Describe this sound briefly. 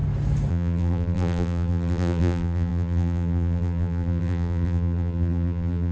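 Bus engine and drivetrain running while under way, heard from inside the saloon near the front; the engine note steps up and down in pitch several times as the bus accelerates and changes gear, with a few brief knocks from the bodywork.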